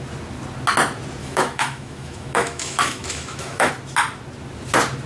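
Ping pong ball clicking sharply off the paddles and the table during a rally: about ten crisp clicks, coming in quick pairs.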